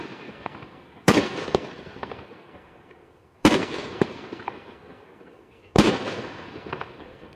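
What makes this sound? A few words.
fireworks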